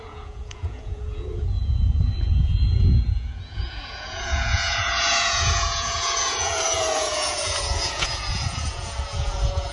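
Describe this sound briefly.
Freewing Avanti S 80mm electric ducted-fan model jet flying.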